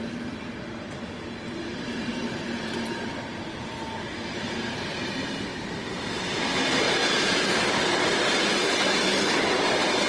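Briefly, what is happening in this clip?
Passenger train pulling out of a station and rolling past on the rails, with wheel and rail noise.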